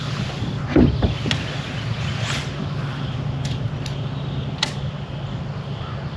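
A knock on the kayak's hull about a second in, followed by a few light clicks as fishing gear is handled in the boat.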